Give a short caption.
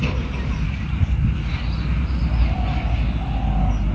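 Rural outdoor ambience with a low rumble and short repeated bird calls.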